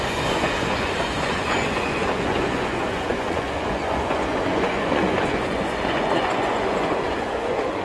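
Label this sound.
train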